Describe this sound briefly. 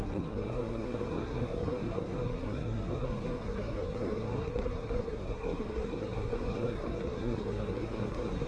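Wind rushing over a helmet-mounted microphone, mixed with a 2018 Kawasaki Versys 650's parallel-twin engine at a steady highway cruise.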